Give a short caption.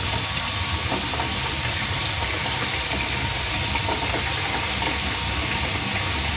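Peeled, hollowed-out potatoes deep-frying in a pot of hot oil: a steady sizzle with a few sharp clicks here and there.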